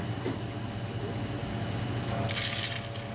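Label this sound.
kitchen ambience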